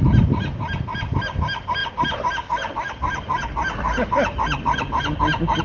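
An animal calling in a fast, even series of short, pitched calls, about four or five a second.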